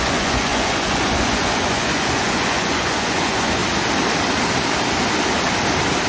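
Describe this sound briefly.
Steady rush of flowing spring water, a constant even hiss of a stream or channel.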